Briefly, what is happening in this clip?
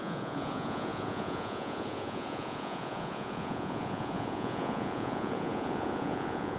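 Boeing 747-400 jet airliner on landing approach passing close by.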